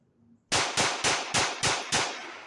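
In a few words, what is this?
pistol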